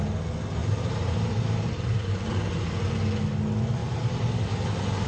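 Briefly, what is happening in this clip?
Demolition derby car engines running loud and revving, their pitch rising and falling, over a steady wash of noise.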